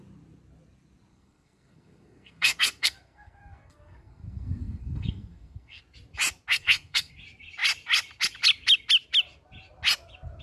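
Grey-cheeked bulbul (cucak jenggot) singing in loud, sharp, clipped notes. There are three quick notes about two and a half seconds in, then a fast run of about a dozen over some three seconds, the last few sliding down in pitch, and one more near the end. A short low rumble comes midway.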